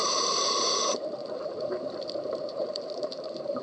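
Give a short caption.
Scuba diver breathing through a regulator underwater.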